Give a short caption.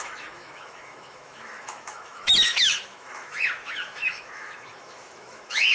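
Rose-ringed parakeets squawking.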